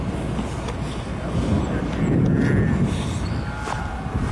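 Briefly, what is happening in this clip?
Indistinct voices talking off-microphone over a steady low hum.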